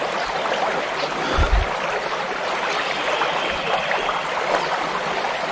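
Creek water flowing in a steady rush, with a soft low bump a little over a second in.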